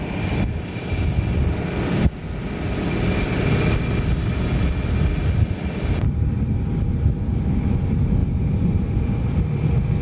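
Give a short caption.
Aircraft engines and rumble heard from inside the cabin as the plane rolls along the runway.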